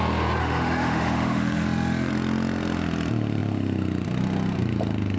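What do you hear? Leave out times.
Side-by-side utility vehicle's engine running at low revs as it crawls past and climbs away up a rocky dirt trail.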